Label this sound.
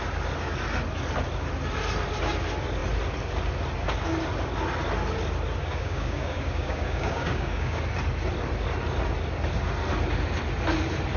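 freight train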